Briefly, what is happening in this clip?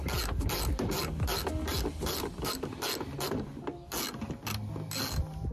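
Hand ratchet with an extension and Torx 30 bit clicking in short runs as it undoes a headlight mounting screw.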